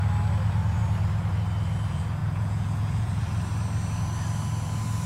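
Steady low rumble of wind on the microphone, with the faint, even drone of a distant radio-controlled aerobatic model plane's engine above it.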